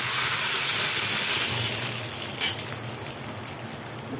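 Half a glass of water poured into a hot, oil-drained kadhai, hissing and sizzling loudly at first and dying down over about two seconds to a faint crackle as it bubbles. One light knock about two and a half seconds in.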